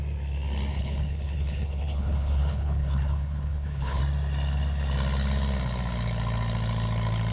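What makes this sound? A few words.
truck horn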